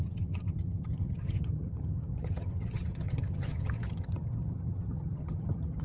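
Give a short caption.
Close-miked biting and chewing of a Whopper burger: soft crunches of lettuce and bun with many small mouth clicks, over a steady low hum.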